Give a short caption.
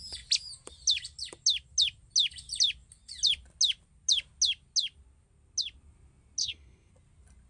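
Bar-winged prinia (ciblek) calling vigorously.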